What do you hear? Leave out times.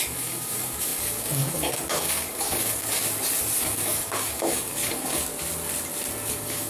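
A metal spoon stirring grated coconut and onions frying in oil in a metal kadai: a steady sizzle, broken by a few sharp clinks and scrapes of the spoon against the pan.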